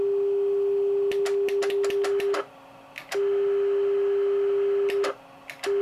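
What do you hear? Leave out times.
A steady low-pitched test tone from a signal generator, received through a GE Rangr mobile radio's speaker.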